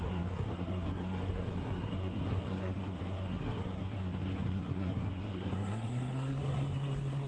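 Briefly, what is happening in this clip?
Electric motor and propeller of a HobbyZone Super Cub RC plane (E-flite Park 480 motor) running steadily in flight, heard from on board with wind rushing over the microphone.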